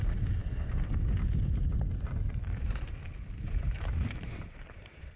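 Wind buffeting the microphone of a bike-mounted camera, with gravel crackling and ticking under mountain bike tyres on a fire road; the rumble eases in the last second or so.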